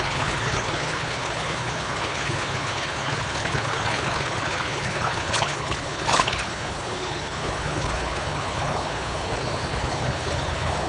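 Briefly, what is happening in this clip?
Stream water running steadily.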